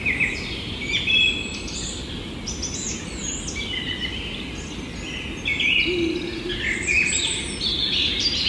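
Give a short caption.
Woodland birdsong.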